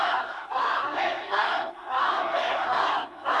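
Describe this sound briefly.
A large crowd shouting a chant in unison, most likely 'bomb', over and over.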